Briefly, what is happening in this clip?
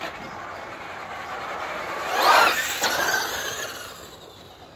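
Traxxas Rustler VXL RC truck's brushless electric motor whining as it is driven fast, the pitch rising and falling with throttle and speed.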